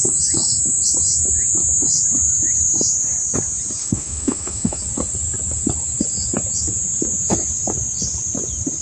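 A steady, high-pitched drone of insects calling in the trees, with scattered faint clicks. It drops slightly in level about four seconds in.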